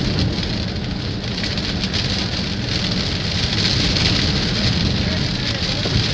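Hurricane wind and driving rain, with waves splashing over the shore bank: a steady rushing noise without a break.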